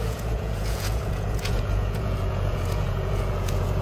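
Mahindra 575 tractor's diesel engine running steadily under load as it pulls a loaded sugarcane trolley up an incline, climbing without strain. A few faint clicks are heard over the drone.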